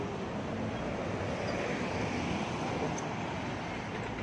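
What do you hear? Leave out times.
Busy city street ambience.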